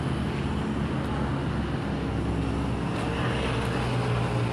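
An engine running steadily with a low hum, amid outdoor noise.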